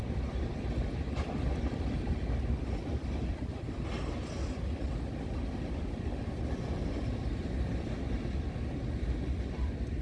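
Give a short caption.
Freight train of empty covered hopper cars rolling past, a steady rumble of steel wheels on rail.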